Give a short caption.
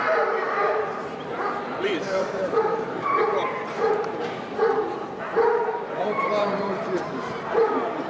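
Dogs barking and yelping again and again, over people talking.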